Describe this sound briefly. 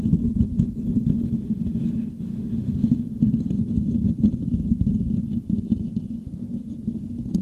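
Fingertips scratching and rubbing over the metal mesh grille of a Blue Yeti microphone, right on the capsule: a continuous, deep rumbling scratch dense with fine crackle.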